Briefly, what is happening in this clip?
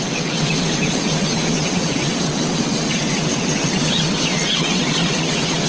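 Steady high-pitched insect trill, with faint scattered bird chirps over a low hum of outdoor background.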